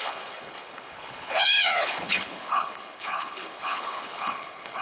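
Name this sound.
cat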